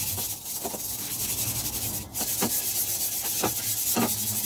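A dry Scotch-Brite pad rubbed by hand over a vapor-blasted steel two-stroke expansion chamber (an FMF Fatty pipe), all strokes in one direction: a steady scratchy rubbing with a few short, louder strokes. It is clearing light surface rust off the pipe and leaving a brushed finish.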